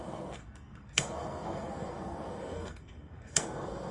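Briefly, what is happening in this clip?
Handheld butane torch fired in five short bursts.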